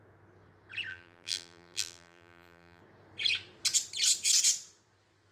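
Budgerigars calling: three short, high calls about half a second apart, starting about a second in, then a quicker run of four or five louder calls near the end.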